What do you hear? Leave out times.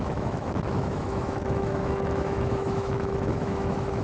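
Passenger train running along the track, heard from a coach window.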